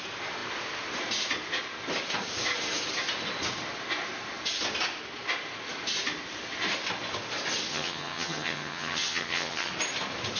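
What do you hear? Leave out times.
Automatic packaging machinery running on a production line.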